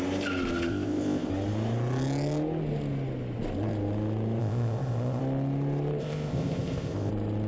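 1992 Honda CRX's DOHC four-cylinder engine heard from inside the cabin, accelerating away through the gears: the engine note climbs, drops at an upshift about two and a half seconds in, climbs again, drops at a second shift about seven seconds in, then rises slowly.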